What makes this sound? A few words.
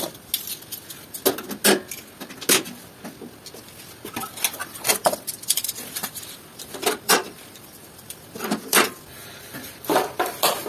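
terminal block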